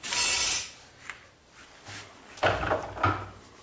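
Tools and a wooden table leg being handled on a wooden workbench: a brief scrape near the start, then a few wooden knocks about three seconds in as the leg is moved on the bench.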